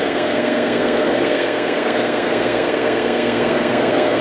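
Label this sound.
machine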